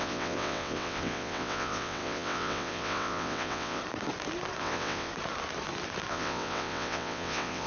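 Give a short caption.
Steady rain falling on tree leaves, an even hiss dotted with the small ticks of single drops.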